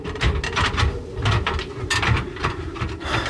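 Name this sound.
rustling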